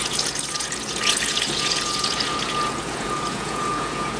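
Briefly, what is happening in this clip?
Thin molasses-and-water mixture poured from a cup into a plastic tub over rusty steel wrenches, splashing and trickling.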